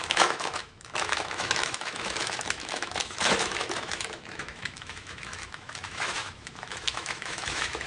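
Clear plastic bag and a strip of small plastic packets of diamond-painting drills crinkling and crackling as they are handled, unfolded and pressed flat.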